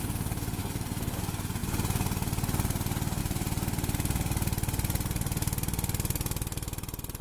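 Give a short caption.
Riding lawn mower's engine running steadily under load while its cutting deck shreds tall brush.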